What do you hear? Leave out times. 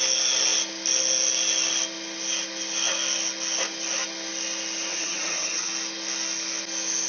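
Wood lathe motor running steadily while a narrow turning chisel scrapes and cuts the spinning wood in short repeated passes.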